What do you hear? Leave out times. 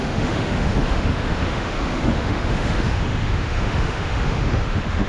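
Ocean surf breaking and washing over shoreline rocks in a steady rush, with wind buffeting the microphone in gusts.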